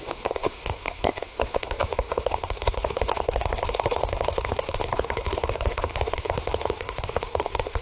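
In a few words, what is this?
tapping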